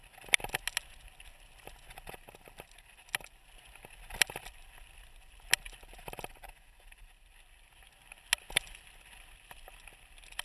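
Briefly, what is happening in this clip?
Mountain bike rattling and clattering as its tyres crunch over loose rock and gravel on a fast descent, with a steady low rumble underneath.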